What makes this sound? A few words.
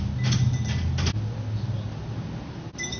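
pouring water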